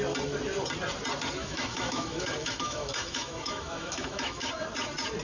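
Metal spatulas chopping and scraping monjayaki on a hot teppan griddle over a steady sizzle. The sharp clacks come several times a second and grow busier from about one and a half seconds in.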